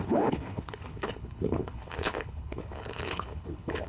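A knock as the phone is handled, then a thin plastic water bottle crinkling with gulping and mouth sounds of someone drinking from it.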